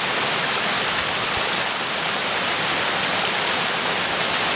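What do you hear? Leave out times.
Steady rushing of water from a small snow-banked stream cascade.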